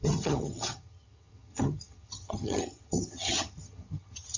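Cardboard laptop box handled by hand: slid out of its shipping carton and set down on a wooden floor, a string of scraping rubs and a few short knocks.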